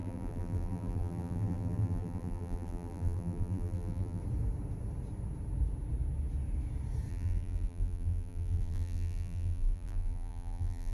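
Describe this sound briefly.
Car driving, heard from inside the cabin.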